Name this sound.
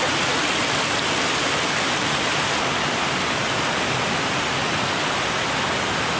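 waterfall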